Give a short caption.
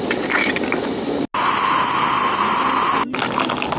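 Several short clips spliced together with abrupt cuts.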